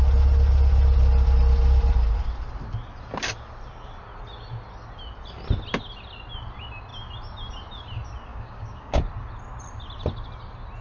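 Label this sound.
car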